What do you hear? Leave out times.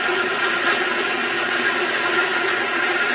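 A 14-inch wood-cutting bandsaw converted for metal, its blade slowed to about 200 feet per minute, runs steadily while sawing through a hand-fed piece of roughly 5/16-inch aluminium. The motor and pulleys give a constant hum and whine under the sound of the cut.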